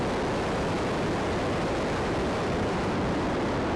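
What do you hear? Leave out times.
Air rushing over the onboard camera microphone of a radio-controlled model aircraft in flight: a loud, steady, even hiss with no clear engine tone.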